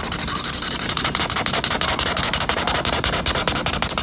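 Marker tip rubbing on sketchbook paper in quick back-and-forth strokes, colouring in an area. It makes a rapid, scratchy hiss.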